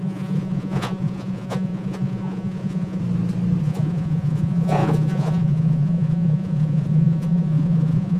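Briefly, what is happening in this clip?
Kitchen work: water running and splashing, with scattered knocks and clinks over a steady low hum.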